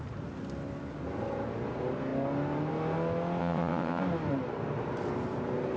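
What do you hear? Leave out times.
Car engine and road noise heard from inside the cabin: the engine note rises slowly as the car accelerates.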